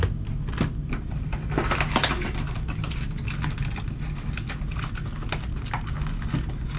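Keyboard typing: quick, irregular faint clicks and taps, over a low steady hum.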